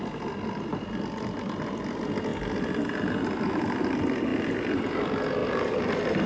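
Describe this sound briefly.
Hornby Dublo 00 gauge model train running: the locomotive's electric motor whirring and the wheels rattling along the track.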